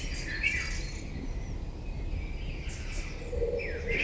Mont-Saint-Guibert, Belgique - Peaceful morning
Early in the morning, a peaceful day begins in Belgium. Birds are singing in the nearby forest.
Mont-Saint-Guibert, Belgium, 19 March 2016